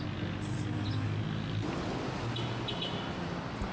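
Road traffic noise with a vehicle engine humming steadily, and a couple of short bird chirps about three quarters of the way through.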